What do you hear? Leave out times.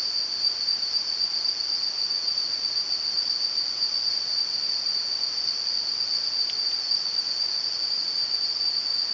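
Crickets trilling in a steady, unbroken, high-pitched chorus.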